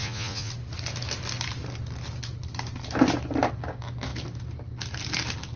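Tissue paper crinkling and rustling in irregular bursts as it is pulled out of a gift box.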